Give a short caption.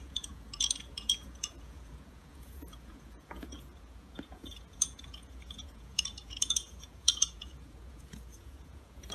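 Wooden lace bobbins clicking against each other in irregular single taps and quick clusters as pairs are crossed and twisted in bobbin lace making.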